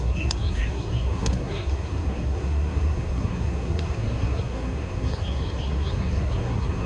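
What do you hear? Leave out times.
Outdoor creekside ambience: a steady low rumble with many short, scattered bird chirps.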